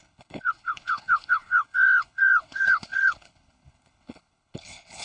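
A series of about nine clear whistled notes, each sliding down in pitch: five short, quick ones followed by four longer, slower ones.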